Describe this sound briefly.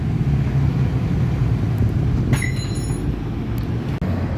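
Yamaha Sniper 155's single-cylinder four-stroke engine idling steadily through an aftermarket MVR1 adjustable muffler.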